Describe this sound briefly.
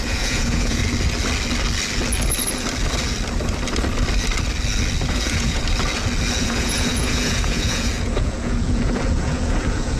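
Mountain bike riding on a dirt trail: steady wind rush on the microphone, with tyre and bike noise.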